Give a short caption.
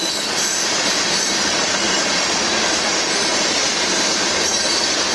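Freight train of covered hopper cars rolling past at a grade crossing: a loud, steady rumble and rattle of steel wheels on the rails.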